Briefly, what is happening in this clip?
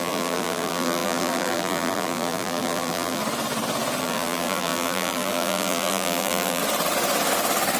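Tractor diesel engine running steadily under load with a dense, fast rattle, as the tractor drags an implement to churn wet clay in a flooded pit.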